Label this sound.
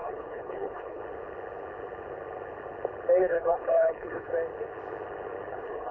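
radio receiver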